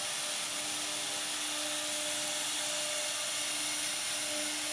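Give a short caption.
Wood CNC router spindles running during a test run: a steady motor whine and hiss, with a hum that keeps breaking off and coming back.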